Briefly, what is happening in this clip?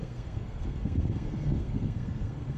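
Low, uneven rumble of street traffic and idling vehicles.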